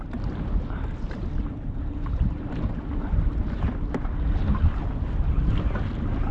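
Wind buffeting the microphone on a small boat at sea, over the wash of the water, with a few light knocks.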